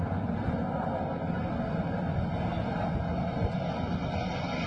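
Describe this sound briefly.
Jet fighter approaching an aircraft carrier deck to land.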